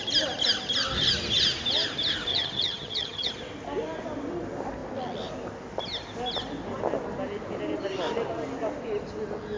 Leonardo Square, Univeristy of Pavia, Italy - birds on the medieval towers
in front of the three medieval towers, also courtyard of the University, lots of different kind of birds make their nest in the holes of the tower. People passing by in the background.
27 October 2012, 15:30